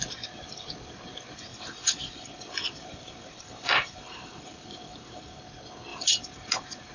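Sparse small clicks and taps of a knife and raw squid being handled on a wooden cutting board as the tentacles are cut away and the beak pulled out, with one sharp knock about three and a half seconds in.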